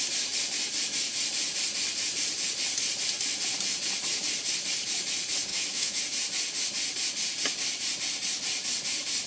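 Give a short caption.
Small horizontal model steam engine running steadily on live steam, its exhaust giving a steady hiss with a quick, even pulse.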